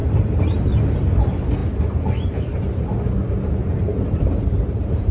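Moving escalator running with a steady low rumble, with a few faint short high chirps over it.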